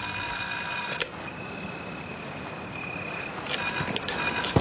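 Doorbell on an entrance intercom panel ringing as its button is held down: a single steady high tone for about two seconds, followed by a run of quick clicks.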